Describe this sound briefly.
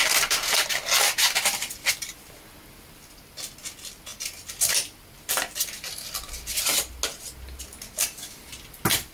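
Small children's scissors cutting paper, faint.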